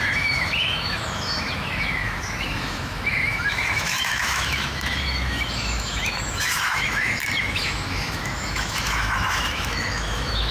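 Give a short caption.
Birds chirping now and then over a steady outdoor background.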